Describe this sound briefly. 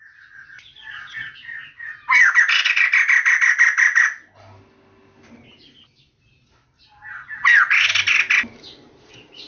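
Female white-crested laughingthrush calling.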